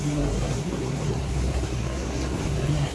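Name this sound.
vehicle engine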